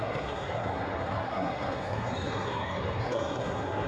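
Live basketball play in a gym: short high sneaker squeaks on the court floor and a bouncing ball over the steady chatter of players and spectators.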